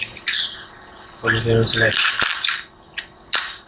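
Three sharp clicks at the computer, two close together a little past halfway and one near the end, the loudest sounds here, with short snatches of speech around them.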